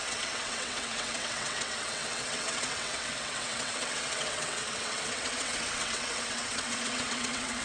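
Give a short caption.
Running noise of a 16-car KATO N-gauge E4 series Shinkansen 'Max Toki' model train: steady metallic rolling of its wheels on the track with a faint hum.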